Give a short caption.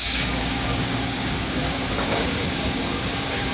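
Indian Railways passenger coaches rolling past close by on the adjacent track, a steady rumble with a constant low hum.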